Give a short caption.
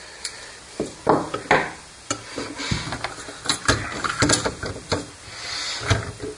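Pliers working a bent wire coat hanger.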